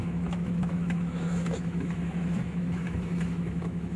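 Boat engine running with a steady low hum over the wash of choppy sea water, with a few short splashes or knocks.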